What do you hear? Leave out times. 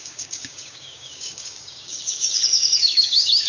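Songbirds chirping and singing.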